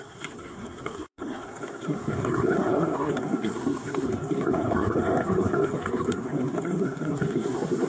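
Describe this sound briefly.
Scuba breathing heard underwater.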